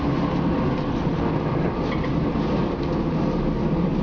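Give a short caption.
Inside a Scania K93CRB single-deck bus under way: its rear-mounted nine-litre diesel engine and drivetrain running over road rumble, the engine note rising and falling as the speed changes.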